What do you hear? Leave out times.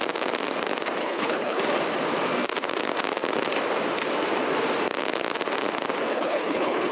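Fireworks display: an unbroken barrage of many bursts and crackles at a steady level.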